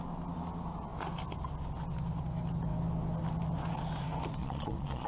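Cardboard parts box being opened and its contents handled: scattered light clicks, scrapes and rustles. A steady low hum runs underneath and fades about three and a half seconds in.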